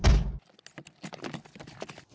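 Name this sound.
car liftgate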